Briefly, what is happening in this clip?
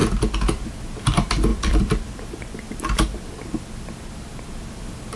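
Computer keyboard typing.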